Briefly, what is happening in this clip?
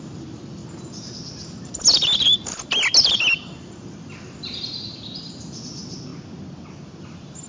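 European robin singing.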